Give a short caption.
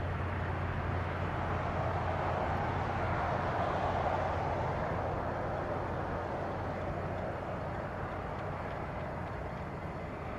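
Vehicle and aircraft engine noise at an airport.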